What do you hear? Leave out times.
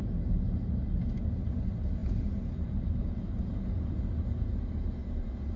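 Steady engine and tyre rumble of a car in motion, heard from inside the cabin.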